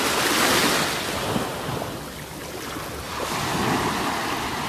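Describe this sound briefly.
Small waves breaking and washing onto the shore.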